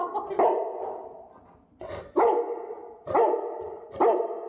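Cane Corso barking: four barks about a second apart, each trailing off.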